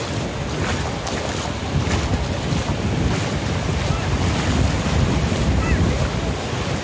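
Wind buffeting the microphone over a steady rush of sea surf, swelling louder from about two seconds in.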